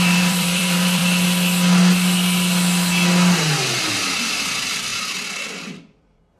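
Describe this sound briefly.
Angle grinder in a cut-off stand, its abrasive disc cutting through a steel bolt: a loud grinding hiss over the motor's whine.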